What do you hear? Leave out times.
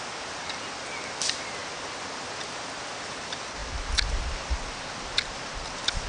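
Spoon knife carving out the inside of a wooden cup: irregular short, sharp cutting clicks over a steady hiss.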